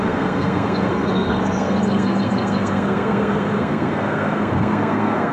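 Strong wind buffeting the microphone, a steady rushing noise throughout. A small bird sings a short run of quick, high chirps about one to three seconds in, and a low steady hum sits underneath.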